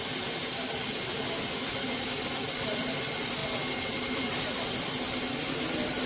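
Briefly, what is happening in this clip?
Paper tape slitting-rewinding machine running steadily at speed: a constant hiss with a steady hum and a thin high whine, unchanging throughout.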